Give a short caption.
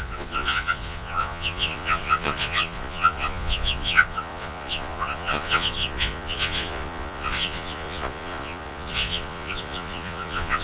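A flock of three-week-old meat chicks peeping, many short high calls overlapping, with no pause between them.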